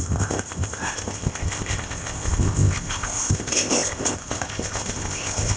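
Wind buffeting the microphone and water lapping at an inflatable boat, with scattered knocks and rattles, several of them close together about three and a half seconds in.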